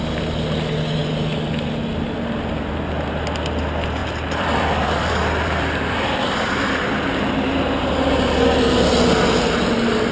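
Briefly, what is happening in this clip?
Steady low hum of road traffic on the highway alongside the trail.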